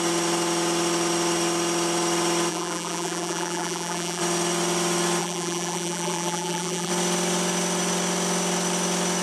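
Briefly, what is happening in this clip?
Corvette ZR1's supercharged V8 held at a steady speed in gear on a chassis dyno, its rear tyre turning the dyno roller. The engine and drivetrain run on one steady pitch, with a faint steady high whine above.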